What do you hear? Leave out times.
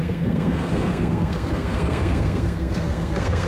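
TV drama soundtrack: low wind-like rumble and crowd ambience on a shoreline.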